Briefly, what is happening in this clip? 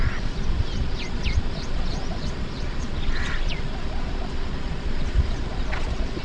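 Birds calling over a steady low rumble.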